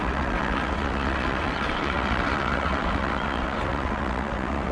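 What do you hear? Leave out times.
Diesel freight locomotives running as they move slowly through a rail yard: a steady low engine rumble.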